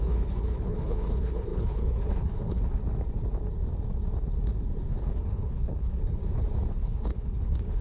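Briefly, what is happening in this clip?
Wind rushing over a bicycle-mounted action camera's microphone at about 25 mph, a steady loud rumble.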